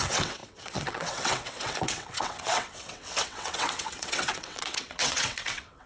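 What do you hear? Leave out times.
Cardboard mailer and plastic packaging being handled and opened, with irregular crinkling and rustling and a few sharper crackles. A clear plastic bag of clay bead strands is drawn out of the box.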